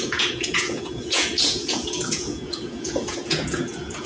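Close-miked wet eating sounds: irregular sticky smacks and clicks from chewing and from sauce-coated fingers handling seafood-boil food.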